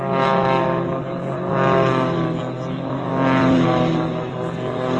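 An engine running steadily, a hum of many tones that swells and fades about every one and a half to two seconds.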